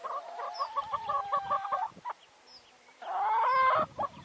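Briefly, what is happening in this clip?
Flock of free-range hens clucking and calling on and off.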